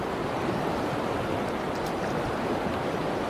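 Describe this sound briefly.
Steady, even rushing noise like running water from a stream or waterfall, with no tune, beat or voice, and no change in level.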